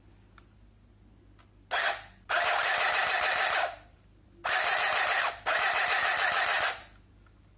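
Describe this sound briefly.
Arricraft battery-powered handheld sewing machine running in bursts of rapid stitching through fabric.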